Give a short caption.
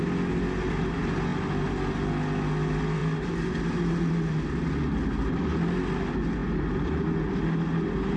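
Race car engine heard from inside the cockpit, running steadily with its pitch wavering a little.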